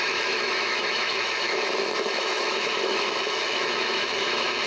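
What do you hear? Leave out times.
Hammarlund SP-600 vacuum-tube shortwave receiver putting out steady, loud static and hiss through its speaker while it is tuned around the 12 MHz shortwave band.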